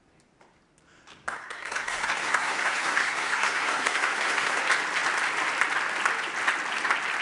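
Audience applauding: the clapping starts abruptly about one and a half seconds in after a short quiet stretch and holds steady.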